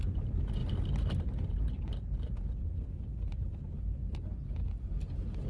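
Car rolling slowly over a cobblestone street, heard from inside the car: a steady low rumble with scattered small knocks and rattles from the tyres on the cobbles.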